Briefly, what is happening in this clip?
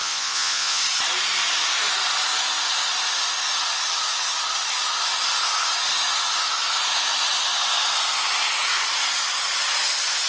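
Electric angle grinder with an abrasive sanding disc grinding the face of a sandstone block, smoothing it into a sharpening stone: a steady abrasive hiss over the motor's whine, which wavers slightly in pitch as the pressure changes.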